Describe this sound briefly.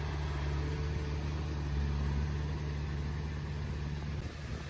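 Komatsu D20P bulldozer's diesel engine running steadily, a deep even drone that swells and eases slightly.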